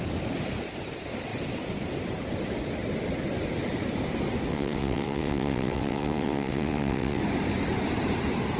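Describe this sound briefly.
Steady rush of small waves washing over shallow water at a river mouth on the ocean, with a low rumble of wind on the microphone.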